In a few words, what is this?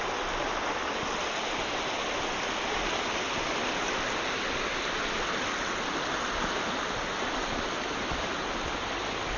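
stream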